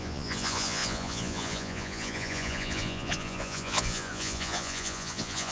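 Shallow muddy water splashing and sloshing as people wade through it and prod sticks into it, with wind noise on the microphone. A brief run of rapid chirps comes about two seconds in, and a sharp click near four seconds.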